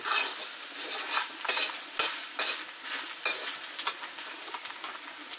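Food sizzling in a frying pan while being stirred, with a sharp knock of the utensil against the pan about two seconds in and a couple of lighter knocks after.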